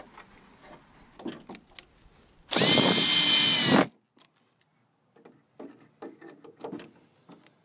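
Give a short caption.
Cordless drill-driver driving screws through a cedar fence picket into the gate's 2x4 frame.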